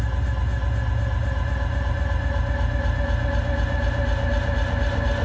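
Steady, loud low rumbling drone with a slight pulse, like an idling engine, with a few steady tones held above it.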